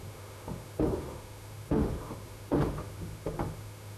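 About eight irregular knocks and clunks as a raised door is wedged open with a broken pitchfork, the loudest about two seconds in.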